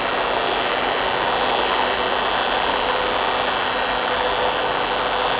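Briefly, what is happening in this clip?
Buzzing and humming of a T gauge PCB linear motor track, its coil sets stepping magnet-bottomed plastic model trains along with a loose rattling.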